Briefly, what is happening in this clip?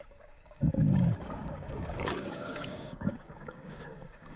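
A diver breathing underwater on an Atomic scuba regulator.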